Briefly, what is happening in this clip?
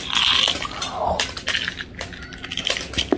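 Grape Nerds candies tipped from their small box into the mouth and crunched between the teeth.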